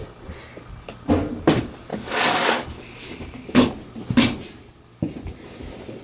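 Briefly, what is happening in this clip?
Fabric storage cubes handled, bumped and shifted on carpet by a small child, with scattered soft thumps and knocks and a couple of longer rustling scrapes.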